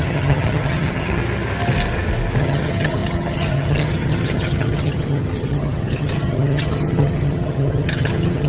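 Water poured from a glass onto sliced potatoes and ground spices in a karahi, trickling and splashing; the splashing starts a couple of seconds in.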